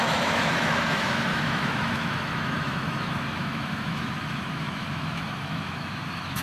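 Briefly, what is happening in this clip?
Diesel engine of a Claas Arion tractor running under load as it pulls a Grimme potato planter, fading as the tractor moves away.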